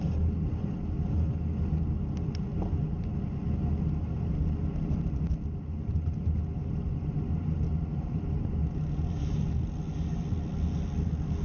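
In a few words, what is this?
wind noise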